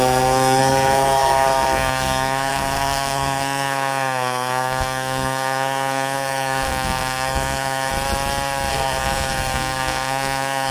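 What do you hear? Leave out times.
Stihl 070 two-stroke chainsaw ripping lengthwise through a log, its engine held at a steady high speed under load with a slight waver.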